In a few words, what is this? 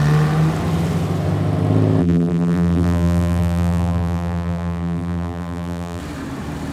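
car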